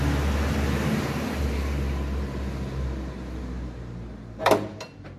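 A steady low mechanical hum and hiss, then one sharp knock about four and a half seconds in, followed by a few lighter clicks. The knocks come from T-handle wrench work on a loose 10 mm bolt of a backhoe cab door lock.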